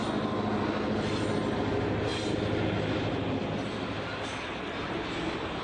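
HO scale model freight cars rolling past on the track, a steady rumble of metal wheels on rail with a few faint clicks over the rail joints.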